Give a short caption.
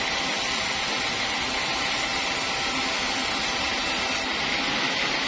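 Sawmill machinery running steadily: a dense mechanical noise with a faint, steady high whine.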